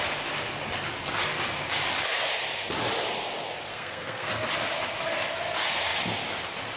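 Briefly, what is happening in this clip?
Inline hockey warm-up: sticks slapping pucks, with repeated thuds and cracks of pucks striking the boards and goal, over the steady hiss of skate wheels rolling on the rink floor.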